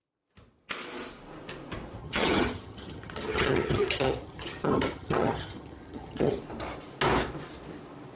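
Knocks and clatter of cedar shingles and a long level being set down and shifted on a plywood panel, about seven sharp knocks spread over several seconds, starting about a second in.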